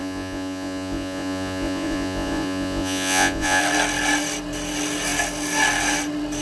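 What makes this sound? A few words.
wood lathe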